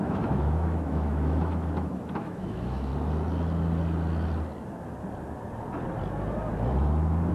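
Diesel engine of heavy earthmoving machinery revving in repeated surges, each lasting one to two seconds and then dropping back, over a steady street background.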